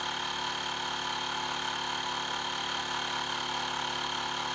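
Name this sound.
air pump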